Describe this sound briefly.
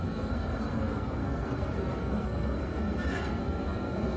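A metre-gauge, five-section Stadler Variobahn low-floor tram passing close by: a steady rumble of wheels on rails and running gear.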